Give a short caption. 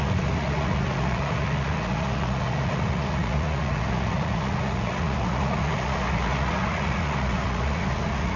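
Bus engine and road noise heard from inside the cabin while cruising on a highway.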